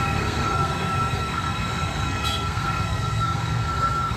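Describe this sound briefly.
Motorbikes and cars driving over a level crossing, a steady low rumble of small engines and tyres.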